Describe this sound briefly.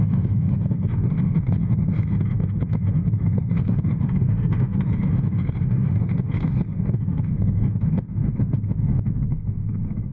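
Roller coaster train running on steel track: a loud, rough rumble of wheels on the rails mixed with wind buffeting the ride-mounted camera microphone.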